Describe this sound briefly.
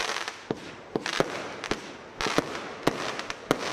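Evolution Fireworks Crackling Purple, a 36-shot 25 mm firework cake, firing shot after shot. Sharp bangs of launches and bursting shells come at an uneven pace, and the sizzling crackle of crackling stars follows many of the bursts.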